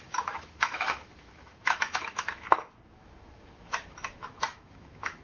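Short, sharp metallic clinks and knocks at uneven spacing as a freshly welded steel bracket is handled in the jaws of a bench vise, the metal parts knocking together.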